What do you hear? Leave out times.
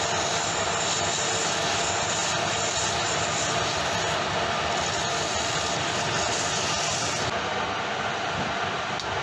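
A wood lathe spinning a palm-wood goblet while sandpaper is held against it: a steady rushing sanding hiss over the lathe's motor.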